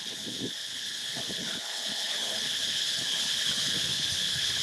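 Steady high-pitched chorus of insects, growing louder about one and a half seconds in.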